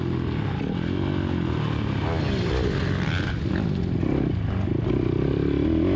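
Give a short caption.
Pit bike's single-cylinder four-stroke engine heard close up from onboard, revving hard and easing off again and again as the bike is raced around a dirt motocross track.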